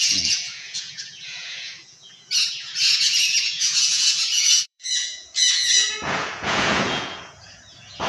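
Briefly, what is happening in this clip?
Many small aviary finches chirping and twittering together in a dense, high-pitched chorus.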